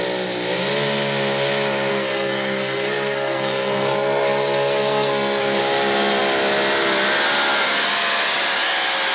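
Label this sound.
tractor engine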